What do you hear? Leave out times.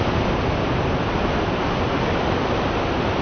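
Fast whitewater river rapids rushing steadily, a loud, even wash of water noise.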